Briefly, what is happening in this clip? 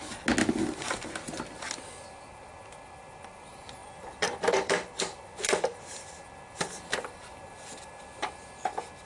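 Irregular clicks, taps and knocks of hard plastic and metal as an Orlit Rovelight RT 400 battery studio strobe and its metal reflector are handled, set down and turned over, coming in several short clusters.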